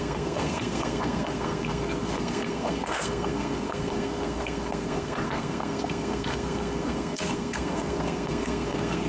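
Close-miked chewing with the mouth closed: irregular wet clicks and crunches of food being chewed, with one louder crunch about three seconds in. A steady faint hum runs underneath.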